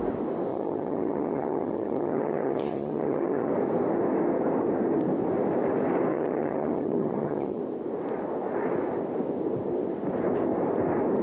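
Studio audience laughing and applauding loudly without a break.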